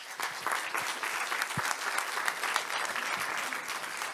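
Audience applauding: a dense, steady clatter of many hands clapping that starts at once, with a single brief low thump about two seconds in.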